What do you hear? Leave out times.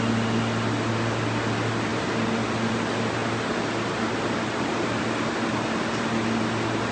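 Stationary R160 subway car's air-conditioning and auxiliary equipment running: an even rush of air with a steady low hum underneath.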